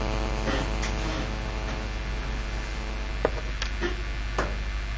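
Steady electrical mains hum with many even overtones, with a few faint clicks between about three and a half and four and a half seconds in.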